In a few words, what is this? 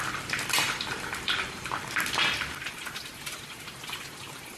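cling film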